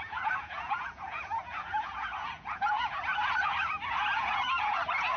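A pack of Shetland sheepdogs yapping all together, a dense overlapping chorus of short high barks that never lets up and grows louder near the end.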